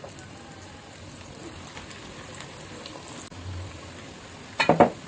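Bread pakoda batter frying in hot oil in a kadai: a soft sizzle and crackle that builds as the oil bubbles up around the freshly dropped batter. Two short, louder knocks come near the end.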